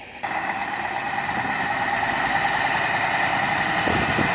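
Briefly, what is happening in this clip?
Diesel engines of loaded dump trucks, a Nissan Diesel among them, running as they drive past.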